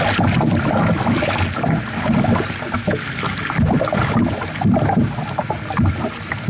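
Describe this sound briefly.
Lake water lapping and splashing against a kayak's hull and the action camera mounted just above the waterline, with wind on the microphone.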